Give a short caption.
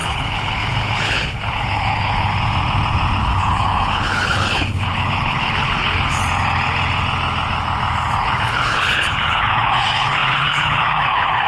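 Servonaut SM3 sound module in an RC Unimog 406 scale truck playing a simulated diesel truck engine through its speaker, the revs rising and falling as the truck crawls.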